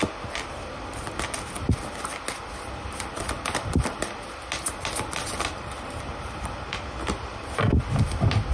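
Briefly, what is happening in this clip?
Tarot cards being shuffled by hand, giving scattered soft clicks and flicks.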